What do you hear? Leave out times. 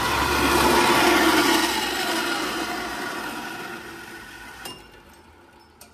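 Horizontal metal-cutting bandsaw starting with a sudden onset and its blade cutting through aluminium intercooler charge-pipe tubing, with a steady motor hum under the cutting noise.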